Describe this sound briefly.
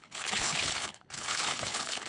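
Clear plastic wrap around a bundle of diamond-painting drill bags crinkling as it is handled and turned over.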